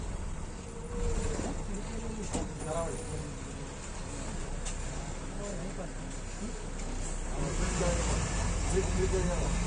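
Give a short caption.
Steady road and wind noise through the open window of a non-AC sleeper bus on the move.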